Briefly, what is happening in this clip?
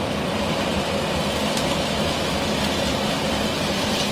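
A few light clicks.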